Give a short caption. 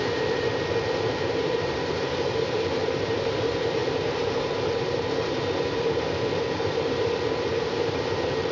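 An engine running steadily, a constant drone with a faint steady whine over it.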